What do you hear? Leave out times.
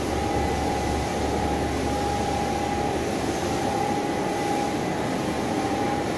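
Machinery of a stainless-steel french fry production line running: a steady electric-motor hum with a constant whine over it, unchanging throughout.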